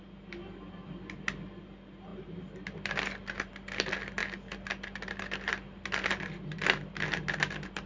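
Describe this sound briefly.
A plastic 3x3 Rubik's cube being twisted by hand: irregular bursts of quick clicking and clacking as its layers turn, with short pauses between runs of moves. A faint steady hum runs underneath.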